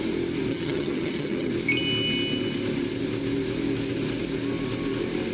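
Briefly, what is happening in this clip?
Montesa Impala Comando's two-stroke single-cylinder engine running, its revs rising and falling several times as the throttle is blipped.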